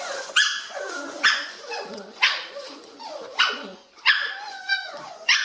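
Dandie Dinmont Terrier puppies play-barking: about six sharp, high barks roughly a second apart, with softer yips and grumbles between.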